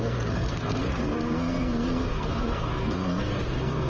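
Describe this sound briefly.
KTM 250 dirt bike engine revving up and down again and again as the throttle is worked on tight trail, with a steady rushing hiss underneath.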